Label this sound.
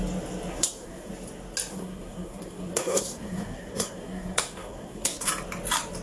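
kitchen utensils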